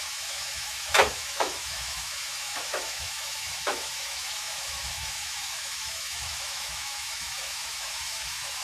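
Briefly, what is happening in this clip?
Electric coil stovetop being wiped down by hand: a few sharp knocks and clatters against the burners, over a steady hiss.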